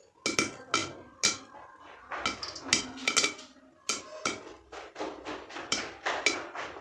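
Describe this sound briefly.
Popcorn popping in a covered metal kadhai.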